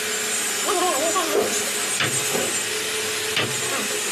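Two sharp clicks about a second and a half apart as a drill and hinge screws are handled at a teak frame's brass hinge, over a steady low hum and hiss.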